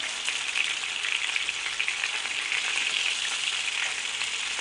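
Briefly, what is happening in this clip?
Mutton kofta kababs shallow-frying in hot oil in a pan.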